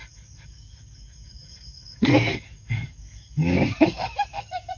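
A man's voice bursts out loudly about two seconds in, then breaks into rapid, stuttering laughter near the end.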